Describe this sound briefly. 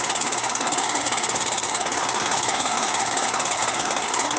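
Film projector running, a steady mechanical clatter with no change through the whole stretch.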